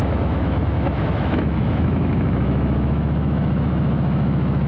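Harley-Davidson Breakout's Milwaukee-Eight 117 V-twin running steadily under way through a Rinehart exhaust, a deep rumble, with wind and tyre hiss from a wet road over it.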